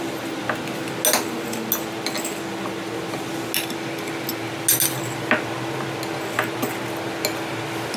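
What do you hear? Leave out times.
Metal forks clicking and tapping against white ceramic bowls, in irregular sharp ticks, a few louder than the rest, as a dough patty is dipped in beaten egg and turned in bread crumbs. A faint steady hum lies underneath.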